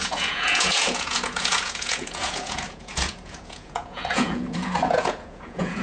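Handling noise: crinkling and rustling with sharp clicks and clatter for about three seconds, then quieter.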